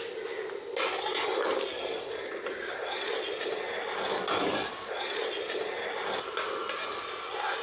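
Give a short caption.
A spoon stirs thick simmering orange marmalade in a stainless steel pot, scraping and clinking against the pot's sides and bottom.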